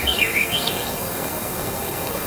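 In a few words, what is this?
bird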